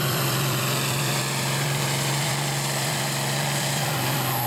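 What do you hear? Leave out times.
International Harvester farm tractor's diesel engine running hard under load as it pulls a weight-transfer sled, with a high whistle that climbs slowly in pitch.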